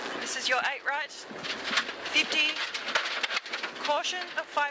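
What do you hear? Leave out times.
Rally car engine heard from inside the cabin at full stage pace, its revs rising and dropping repeatedly with the gear changes, and gravel and stones rattling on the underbody.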